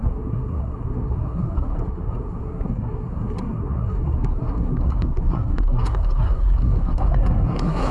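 Car engine and tyre rumble heard from inside the cabin, getting louder about halfway through, with scattered knocks and rattles. Near the end comes a loud rushing clatter as the car ploughs off the road into deep snow.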